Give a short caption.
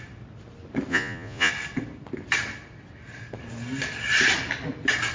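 Fencing blades striking and sliding against each other: irregular sharp metallic clinks, often two or three in quick succession, each ringing briefly.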